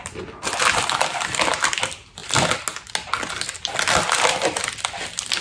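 Plastic snack wrapper crinkling as it is handled, in irregular crackles with two short pauses.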